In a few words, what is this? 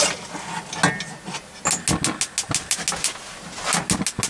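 gas hob igniter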